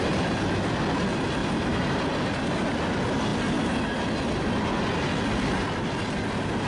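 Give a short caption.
A mixed freight train's cars rolling past: a steady clatter of steel wheels on the rails, with a faint thin squeal from the wheels.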